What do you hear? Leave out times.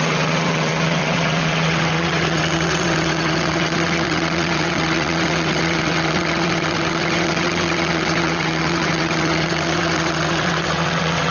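The diesel engine of a 2008 JCB 8040 mini excavator running steadily at an even speed, heard up close at the open engine bay.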